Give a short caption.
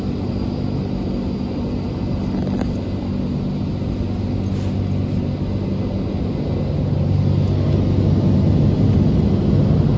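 Christ rollover gantry car wash working over a car, heard from inside the cabin.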